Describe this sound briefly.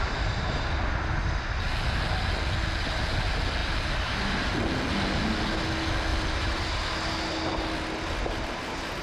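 Wind rushing over the microphone and road noise of a road bike rolling through city streets.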